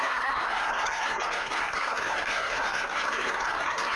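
Live audience applauding a joke's punchline, a dense spell of clapping.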